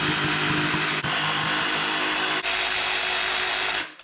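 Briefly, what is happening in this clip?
DeWalt 20V cordless jigsaw cutting a square hole through a wooden board, its motor and blade running steadily with three brief dips.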